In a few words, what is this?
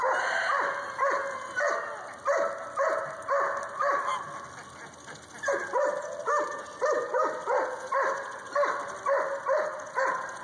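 dog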